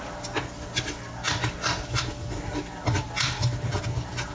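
Metal tongs clicking and scraping against a stainless steel pan, in a run of irregular sharp taps, with the loudest about three and a half seconds in.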